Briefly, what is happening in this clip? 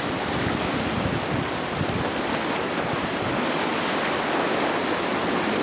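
Surf and breaking waves rushing steadily, with wind buffeting the microphone.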